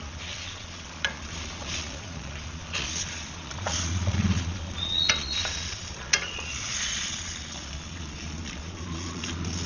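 Squid sizzling in a stainless steel wok as a wooden spatula stirs it, scraping and knocking against the pan, with a louder stir about halfway through. A steady low rumble runs underneath.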